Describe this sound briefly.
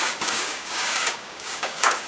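A rag dipped in mineral spirits rubbed over a thinly painted, toned canvas in quick, short strokes, wiping paint out to lighten the sky.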